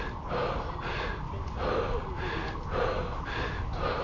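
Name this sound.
breathing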